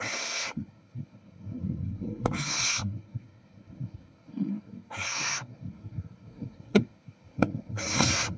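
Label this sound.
barn owl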